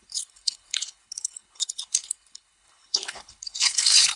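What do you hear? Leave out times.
A slice of crusty gluten-free bread handled and squeezed between fingers, its crust and crumb giving off small scattered crackles.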